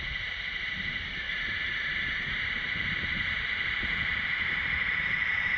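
Electric drive motor and gearbox of a Tamiya Grand Hauler RC semi truck running as it drives toward the microphone: a steady high whine that grows louder as the truck nears. A low fluttering rumble of wind on the microphone runs underneath.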